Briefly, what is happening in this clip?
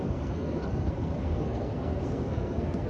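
Steady rushing of river rapids, with birds chirping faintly now and then.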